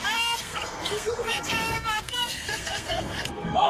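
Riders screaming and laughing on a slingshot (reverse-bungee) ride, over a rushing of wind on the microphone, with a high gliding shriek near the start. About three and a half seconds in the sound changes abruptly to another scream.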